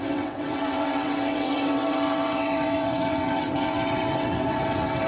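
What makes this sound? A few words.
train horn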